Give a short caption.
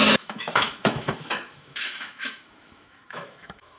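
Silvercrest Monsieur Cuisine food processor blending at speed 8, a loud steady whir with a low hum, as it froths a cream sauce.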